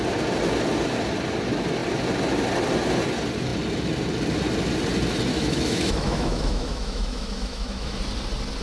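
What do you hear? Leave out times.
Automatic car wash machinery working around the car, heard from inside the cabin.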